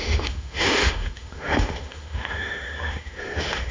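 A short sniff through the nose about a second in, then a faint click, over quiet background.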